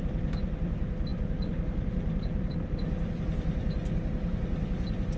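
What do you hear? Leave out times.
John Deere 35D mini excavator's diesel engine idling steadily, heard from inside the cab.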